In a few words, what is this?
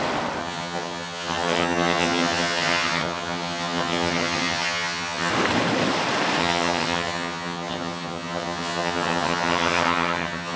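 ocean waves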